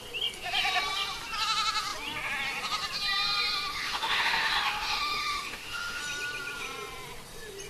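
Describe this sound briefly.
A mixed flock of goats and sheep bleating continually, many quavering calls overlapping one another with hardly a gap.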